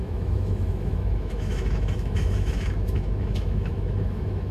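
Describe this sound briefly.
Steady low rumble of a passenger train carriage running on the rails, heard from inside the carriage.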